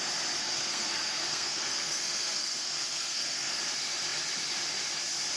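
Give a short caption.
Large sawmill band saw running steadily and sawing through a log, a continuous loud high-pitched hiss from the blade and motor.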